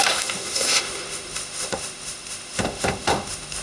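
Small sharp clicks and taps of a metal hex driver and small screws against an RC helicopter's carbon-fibre frame and motor mount as the mount screws are fitted. The clicks are scattered, loudest at the start and in a cluster about three seconds in.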